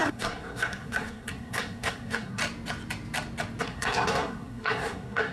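Chef's knife finely chopping a jalapeño pepper on a wooden cutting board: rapid, uneven knocks of the blade on the board, several a second, with a few harder chops near the end.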